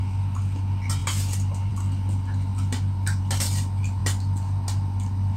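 Metal spoon clinking and scraping against a stainless steel bowl of rice, in irregular short clicks that are loudest about a second in and again around three and a half seconds in. A steady low hum runs underneath.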